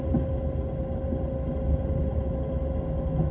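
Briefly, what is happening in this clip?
Train running steadily along the track, heard from the front cab: a continuous rumble with a steady, unchanging whine over it, and scattered short knocks and clicks as the wheels run over rail joints and points.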